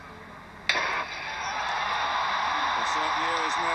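A starting pistol fires about a second in. Stadium crowd noise follows at once and keeps swelling, and a commentator's voice comes in near the end.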